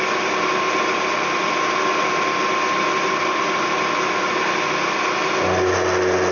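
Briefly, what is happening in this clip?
A few clicks and knocks.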